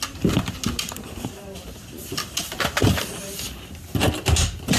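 Scattered clicks, knocks and clothing rustle from handling a phone and a Nerf blaster at close range, with a cluster of louder knocks near the end.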